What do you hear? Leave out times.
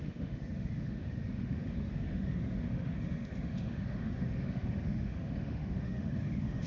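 Diesel locomotives of a freight train give a steady low rumble as the train creeps past.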